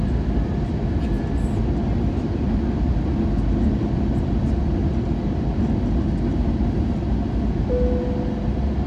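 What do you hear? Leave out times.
Steady cabin rumble inside an Airbus A320neo, from engine and airflow noise.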